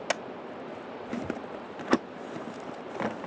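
Plastic golf discs being handled and swapped in and out of a disc golf bag: a few short, soft clicks and knocks, the sharpest about one and a half seconds in, over a steady outdoor background hiss.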